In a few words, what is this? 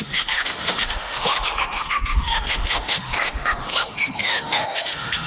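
scraping bowl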